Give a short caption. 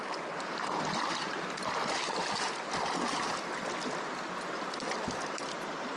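Small mountain trout stream running steadily.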